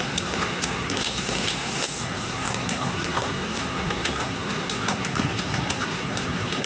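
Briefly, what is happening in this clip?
Wet, sticky clicks and squelches from a plastic-gloved hand squeezing a large gelatinous piece of seafood.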